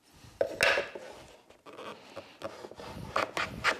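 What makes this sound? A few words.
hand plane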